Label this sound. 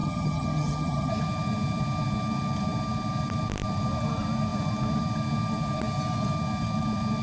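electrical hum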